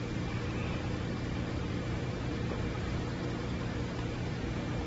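Steady low hum with a faint hiss: indoor background noise with no distinct events.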